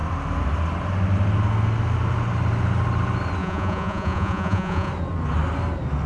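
Steady low drone of heavy diesel engines running, with faint short high chirps repeating about once every second from midway on.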